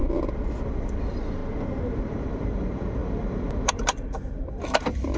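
Steady low rumble of a running vehicle, with a few sharp clicks and knocks past the middle.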